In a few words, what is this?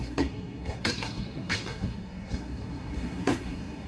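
train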